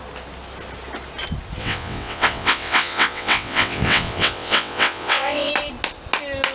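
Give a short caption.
Steady hammering.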